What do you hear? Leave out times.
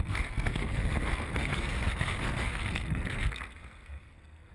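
Surf breaking over a sea kayak's bow and a deck-mounted camera: loud rushing and splashing whitewater.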